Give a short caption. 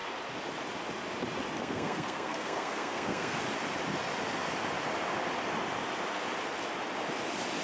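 Storm surf breaking on a pebble beach: a continuous rush of waves that swells and eases as each breaker comes in, with wind gusting on the microphone.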